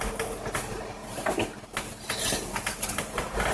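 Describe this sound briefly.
Tyres crunching and crackling over packed snow and ice as a vehicle rolls slowly, heard from inside the cabin.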